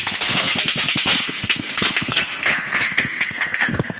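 Gunfire in a firefight: rapid, irregular shots, several a second, from automatic rifles, over a steady hiss.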